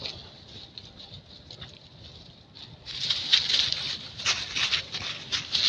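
Dry leaf litter rustling and crackling under rhesus macaques moving about on the ground, in irregular patters of little crunches that grow louder about two and a half seconds in as a monkey leaps and walks off over the leaves.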